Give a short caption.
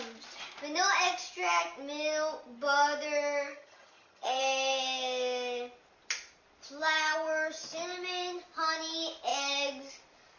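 A child's voice singing or chanting in short phrases without clear words.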